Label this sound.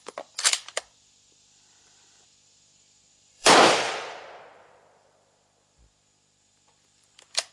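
rifle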